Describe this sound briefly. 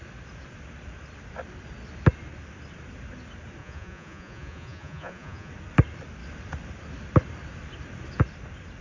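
A basketball thudding on a hard outdoor court and against the hoop, seven sharp single thuds at uneven gaps.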